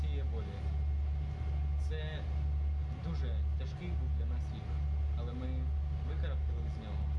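A young man speaking in Ukrainian over a loud, steady low drone from a ship's engine, heard inside the passenger cabin. A faint steady tone sits above the drone.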